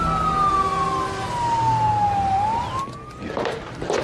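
A police siren wailing: one long tone sliding down in pitch, then turning and rising again, with a couple of light knocks near the end.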